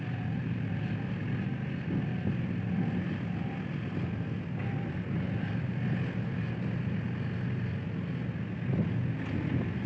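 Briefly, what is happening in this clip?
Steady low machinery drone from the container crane and ship at the quayside.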